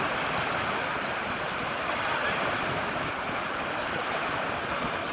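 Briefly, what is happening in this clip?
Small waves washing steadily onto the shore of a dam, an even hiss of water.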